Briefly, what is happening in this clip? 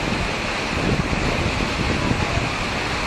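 Heavy rain falling, a steady, unbroken hiss of rainfall.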